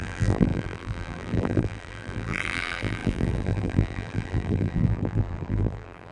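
A car pulling away over brick paving: a low, uneven rumble of engine and tyres, with a brief hiss about two and a half seconds in.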